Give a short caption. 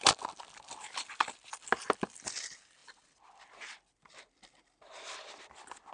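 Trading-card hobby box being cut open and handled by hand: cardboard and wrapping rustling, scraping and clicking in bursts.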